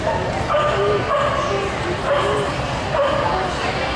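A dog barking in a series of short, excited barks, about one a second, while running an agility course.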